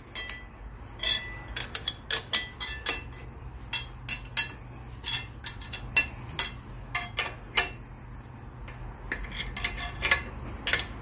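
Metal spanner clinking on bolt heads and the steel pulling plate as the bolts are turned a little at a time to jack the cylinder block up off the crankcase: a string of irregular, sharp metallic clicks. A low steady hum runs underneath.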